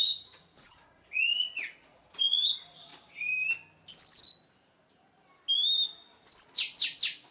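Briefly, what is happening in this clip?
Female Oriental magpie-robin singing loud, varied whistled phrases.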